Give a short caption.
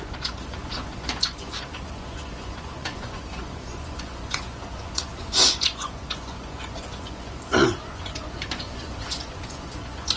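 Close-miked mouth sounds of a man eating soy-sauce egg with chilli by hand: chewing.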